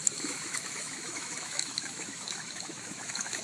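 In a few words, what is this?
water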